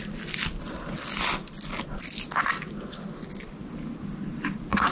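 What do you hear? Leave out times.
Raw chicken skin being pulled and peeled off thighs by hand: soft, wet, sticky tearing sounds.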